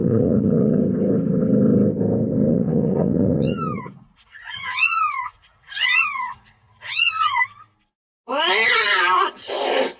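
Domestic cat making a steady low rumbling for about four seconds, then a short falling chirp and three short meows that rise and fall in pitch. About eight and a half seconds in comes a louder, lower and longer meowing cry, broken briefly near its end.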